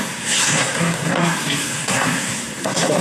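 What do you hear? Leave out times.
Metal spatula scraping and stirring mutton pieces around a wok, with a steady sizzle underneath as the meat cooks in soy sauce and a little water.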